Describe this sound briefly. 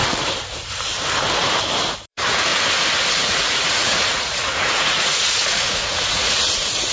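Leaves and stalks rustling as fodder plants are cut and handled, a hiss that swells and fades.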